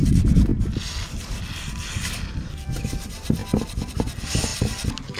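Cotton swab rubbing and scrubbing in the valve ports of a small engine's cylinder block, a run of short scraping strokes with small knocks over gritty carbon and mud deposits.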